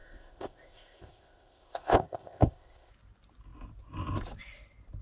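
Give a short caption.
A few sharp knocks.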